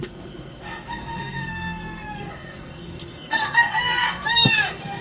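Rooster crowing twice: a fainter, long held crow starting about a second in, then a louder, broken crow with a rising and falling pitch about three and a half seconds in.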